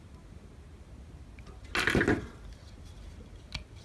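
Ganzo G7522 folding knife's blade flipped open on its ball-bearing pivot, locking with one sharp metallic snap about two seconds in, with a faint click near the end. The pivot screw has just been tightened to remove blade play, and the blade still runs freely.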